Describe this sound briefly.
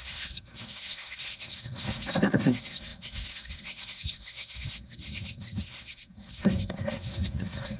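Common myna nestlings begging: a loud, continuous chorus of rapid, high-pitched, rasping calls from chicks gaping for food, broken by a few short pauses.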